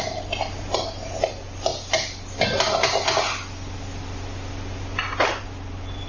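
Metal ladle scraping and knocking against a wok as beef is stir-fried, a quick run of strokes for about four seconds, then one more scrape near the end. A steady low hum runs underneath.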